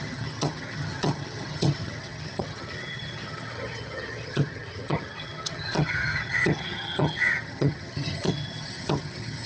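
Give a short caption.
Heavy butcher's cleaver chopping chicken on a wooden log chopping block.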